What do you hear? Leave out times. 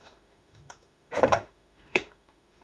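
A big lump of thick slime being kneaded and folded by hand in a plastic tub to mix it: irregular short squelches and crackling pops with quiet gaps between them.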